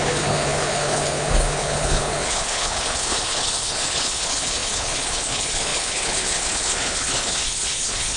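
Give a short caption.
Pressure washer spraying a whole salmon.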